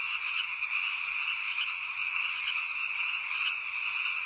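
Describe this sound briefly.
A dense, steady chorus of frogs calling, many voices overlapping without a break.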